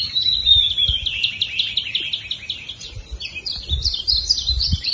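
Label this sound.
bird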